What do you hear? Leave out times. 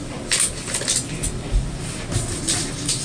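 Trading cards being handled and gathered on a tabletop: faint, scattered light clicks and taps.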